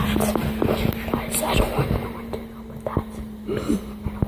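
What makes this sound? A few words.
whisper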